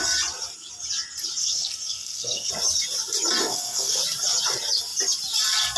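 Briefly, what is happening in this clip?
Small birds chirping repeatedly, over the spoon stirring spices frying in a steel pot.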